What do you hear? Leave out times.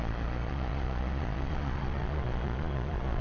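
The 15.8-litre V6 diesel of a BMP-based armoured recovery vehicle catching on the starter and running, cold, with the throttle partly open.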